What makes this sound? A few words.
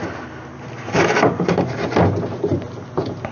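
window regulator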